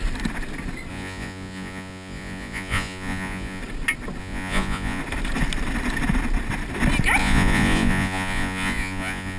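Water lapping and sloshing against the hull of a capsized sailing dinghy in calm water, with a couple of sharp knocks from the boat partway through.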